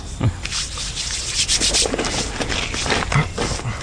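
Palms rubbing white face powder onto skin: quiet, uneven skin-on-skin brushing, with a short click about three seconds in.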